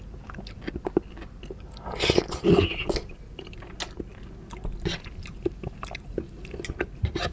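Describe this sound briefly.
Close-up mukbang chewing of soft, saucy seblak with macaroni and kwetiau noodles: wet chewing with many short, sharp mouth clicks. There are a few louder clicks and a brief rustly stretch.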